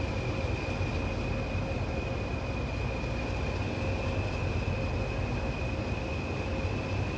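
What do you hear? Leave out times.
English Electric Class 20 diesel locomotive idling at a standstill: the steady low rumble of its eight-cylinder engine under a constant high turbocharger whistle.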